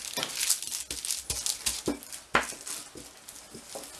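Parchment paper rustling and crinkling under a wooden rolling pin as pastry dough is rolled out between two sheets, with irregular soft knocks and a couple of louder thumps a little past halfway.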